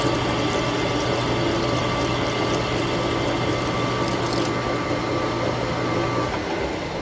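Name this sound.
metal lathe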